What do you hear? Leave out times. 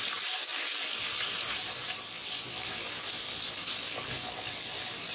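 Diced carrots, peas, onion and bell pepper sizzling in oil in a pot, a steady crackle with scattered pops.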